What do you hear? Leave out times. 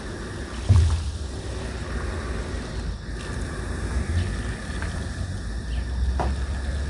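Garden hose spraying water onto an inflatable stand-up paddle board.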